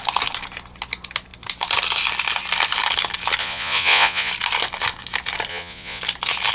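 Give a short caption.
Foil trading-card pack wrapper being torn open and crinkled by hand, in several spells of crackling separated by short pauses.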